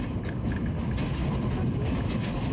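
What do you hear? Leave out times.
R42 subway car running along the track, heard from inside the car: a steady rumble with scattered wheel clicks, growing gradually louder.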